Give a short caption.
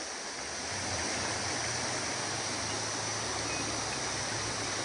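Steady rushing water of a waterfall and stream.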